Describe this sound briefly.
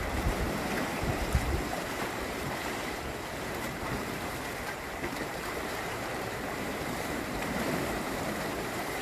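Sea waves washing and splashing against the volcanic rocks of the shore.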